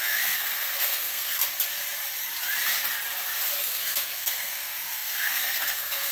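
Carrera GO 1:43-scale slot cars running laps on a plastic track: a steady electric-motor whir with a short rising whine that comes round about every second and a bit, and scattered sharp clicks.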